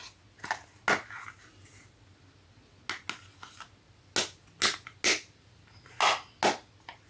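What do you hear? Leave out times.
Sharp plastic clicks and taps from a pink plastic heart-shaped toy compact mirror being handled, its lid opened and closed.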